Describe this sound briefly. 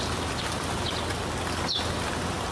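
Ambient nature sound bed.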